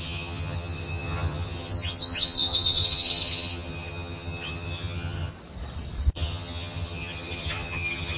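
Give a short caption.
Wild songbirds singing.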